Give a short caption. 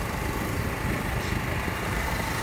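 Small red petrol engine driving a longtail-style outboard on a small boat, running steadily at cruising speed.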